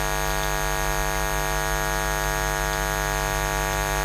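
Steady electrical mains hum with a stack of buzzing overtones, unchanging throughout, with a faint hiss behind it.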